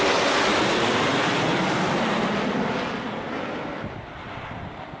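F-14 Tomcat fighter jet making a high-speed fly-by: a loud rushing jet roar that comes in suddenly just after the start and fades away steadily over the following seconds.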